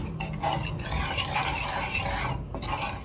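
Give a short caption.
A wooden spatula stirring a thin liquid in a small non-stick saucepan: a continuous soft swishing and scraping.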